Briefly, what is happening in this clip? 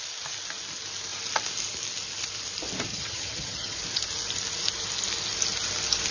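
Zucchini strips sizzling in hot oil in a nonstick frying pan, a steady hiss with small scattered pops.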